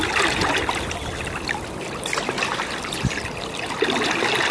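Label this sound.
river water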